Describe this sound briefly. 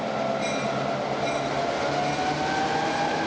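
EMD GP9 diesel locomotive creeping closer at low speed, its engine growing louder as it nears.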